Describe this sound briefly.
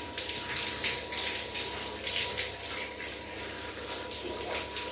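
Water spraying from a handheld shower head onto a dog's coat.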